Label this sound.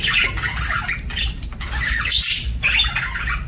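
budgerigar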